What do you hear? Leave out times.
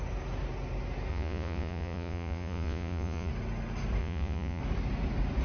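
Low, steady engine rumble.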